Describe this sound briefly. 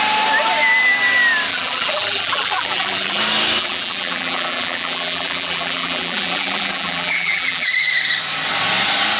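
Diesel pickup truck doing a burnout: engine held at high revs with the rear tyres spinning, amid crowd chatter. After a cut, another diesel engine runs steadily with a thin high turbo whine that slowly climbs.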